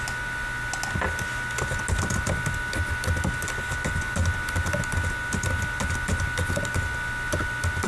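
Computer keyboard typing: faint, irregular keystroke clicks, some in quick runs.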